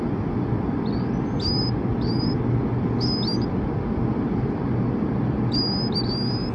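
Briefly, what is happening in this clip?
Baby killdeer chicks peeping: a dozen or more short, high, thin calls, some bending up or down in pitch, at irregular intervals. A steady low hum runs underneath.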